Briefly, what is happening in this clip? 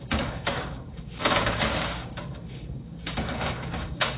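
Knife cutting through a baked pie's crust, scraping and tapping against the thin aluminium foil pie tin in a series of irregular soft clicks and scrapes.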